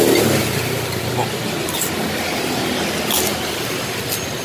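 Street traffic: a passing motor vehicle's engine fades out about a second in, leaving a steady hum of traffic with a few light clicks.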